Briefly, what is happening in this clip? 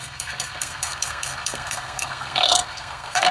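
Beaten eggs hitting a hot Blackstone steel flat-top griddle, sizzling and crackling with rapid pops, with a few louder knocks and clinks from the bowl and utensils.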